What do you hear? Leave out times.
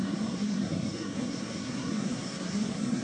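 Engines of harbour dredging plant running: a steady low rumble.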